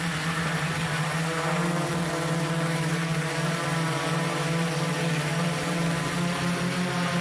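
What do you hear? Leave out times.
Multirotor drone's electric motors and propellers running steadily, a loud buzzing hum picked up close by the camera it carries, its upper tones wavering slightly as the motors adjust.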